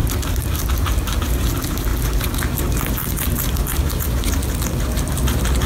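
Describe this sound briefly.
Two guinea pigs chewing crisp lettuce leaves: quick crunching and tearing clicks in short flurries, over a steady low rumble.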